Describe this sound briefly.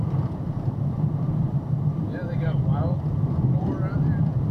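Steady low drone of engine and road noise inside a truck cab at highway speed, with faint speech now and then.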